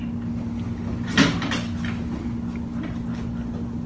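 A dog's feet shifting on a plastic step platform and foam balance pads: one sharp knock about one and a half seconds in, followed by a couple of faint ticks. A steady low hum runs underneath.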